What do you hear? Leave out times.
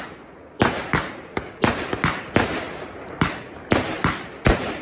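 Aerial fireworks bursting overhead in rapid succession.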